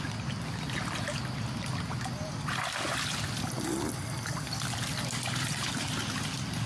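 Muddy stream flowing and trickling steadily, with a brief louder splash about two and a half seconds in.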